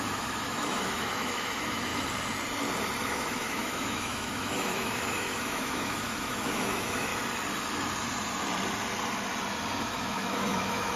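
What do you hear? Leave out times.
South Bend vertical milling machine running steadily.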